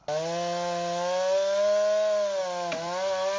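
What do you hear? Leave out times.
Stihl two-stroke chainsaw throttled up at high revs while cutting up a fallen tree.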